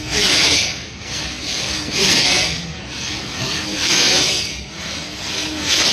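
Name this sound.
zikr chant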